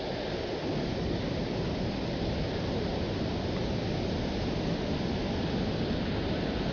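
Waterfall pouring into its plunge pool: a loud, steady rush of falling water.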